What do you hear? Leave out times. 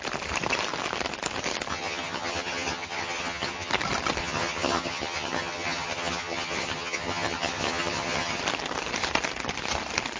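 Heavy rain pouring down steadily, a dense patter of drops striking a surface.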